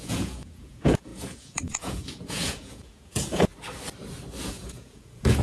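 Rustling and soft thumps of pillows, pillowcases and bedding being handled and set down on a bed, in separate bursts, with two sharp clicks in quick succession a little after one and a half seconds in.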